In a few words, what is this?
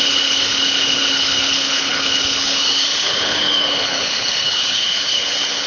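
sander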